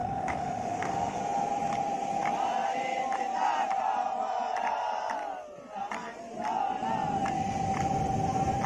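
A conch shell blown in long steady notes. It breaks off for a breath about halfway and sounds again about a second later. Under it a bell is struck at a steady beat, about three strikes every two seconds, with the crowd's voices calling out.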